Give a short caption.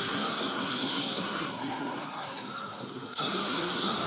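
Propane roofing torch burning with a steady rushing noise as it heats torch-down rubber membrane, burning off the plastic film so the membrane melts onto the base.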